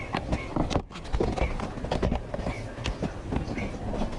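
Plastic retaining clips of a Honda City's door trim panel popping loose as the panel is pried off with a screwdriver and pulled by hand: a string of irregular sharp clicks and knocks, the loudest about half a second in.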